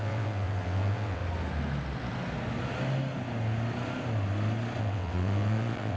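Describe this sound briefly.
Diesel engine of a LuAZ off-roader revving hard and unevenly as its wheels spin in deep mud, trying to climb out of a ditch with its differential locks not engaging. The engine speed keeps rising and falling.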